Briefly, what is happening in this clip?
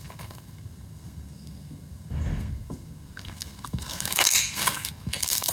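Pink clear slime being stretched, folded and squished by hand, giving clusters of sharp sticky clicks and pops.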